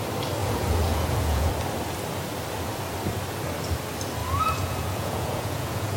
Durweston, Dorset, UK - Nightime Rustling
Deer, badgers and other woodland wildlife go about there business at 1am.
Blandford Forum, Dorset, UK